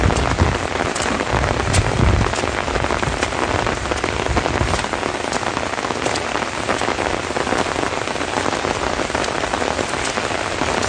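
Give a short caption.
Steady light rain falling and pattering on surfaces, with fine individual drop ticks.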